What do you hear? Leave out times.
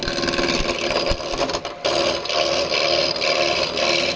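A hand-held turning tool cutting a spinning wooden blank on an electric lathe: a steady, even scraping of shavings coming off, in two long passes with a brief break between them.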